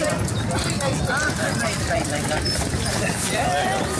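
Passersby talking as they walk past on a paved path, with the sound of their footsteps.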